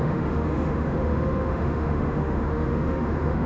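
Steady jet engine and airflow noise inside the cabin of an Airbus A321 airliner, with a steady hum running under the noise.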